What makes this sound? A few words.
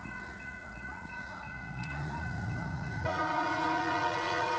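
train horn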